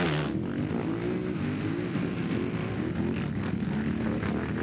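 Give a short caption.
Several racing quad bikes' engines revving hard, their pitch rising and falling as they accelerate and shift.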